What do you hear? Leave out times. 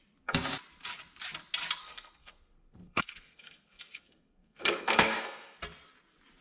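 Metal hand tools knocking, clicking and clinking on motorcycle engine hardware during skid-plate removal and oil draining, in separate short strikes and clatters.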